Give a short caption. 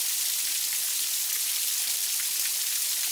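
Small forest waterfall pouring down a mossy boulder and splashing onto the rocks and pool below: a steady, even hiss of falling water.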